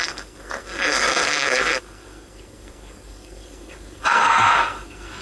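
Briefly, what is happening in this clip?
A man's pained groans and gasps from stomach cramps, broken up by scattered thumps and knocks as he moves.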